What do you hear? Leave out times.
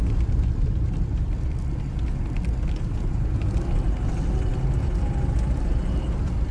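VAZ 2106 (Zhiguli) four-cylinder engine and road noise heard from inside the cabin, a steady low rumble while the car is driven in third gear.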